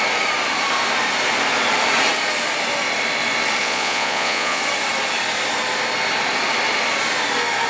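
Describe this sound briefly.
Jobsite table saw ripping the edge of a thick southern yellow pine board held on a jointing sled. The blade and motor run steadily and loudly, with a whine that dips and recovers in pitch as the blade loads up in the cut.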